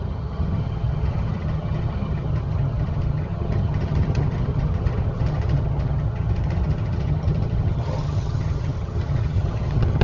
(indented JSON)
{
  "title": "on e2 bus from Brentford station, London - on e2 bus from Brentford station",
  "date": "2013-03-27 20:32:00",
  "latitude": "51.50",
  "longitude": "-0.32",
  "altitude": "24",
  "timezone": "Europe/London"
}